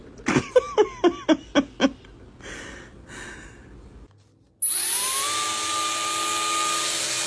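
A quick run of about six short, loud pitched cries, a third of a second apart, about half a second in. Then a sudden cut to a small electric motor that spins up with a rising whine and runs steadily.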